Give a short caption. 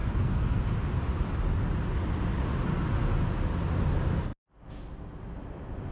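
Street traffic running steadily, with a low rumble of engines and tyres.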